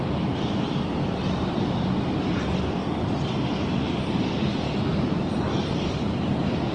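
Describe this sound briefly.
A steady distant rumble.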